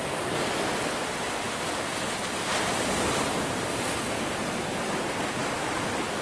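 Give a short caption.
Sea surf washing in among boulders on a rocky shore.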